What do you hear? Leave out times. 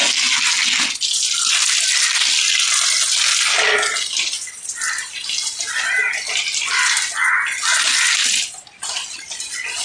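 Water spraying from a garden hose onto plant leaves, a steady hiss.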